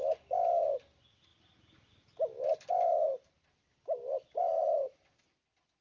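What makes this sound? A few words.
dove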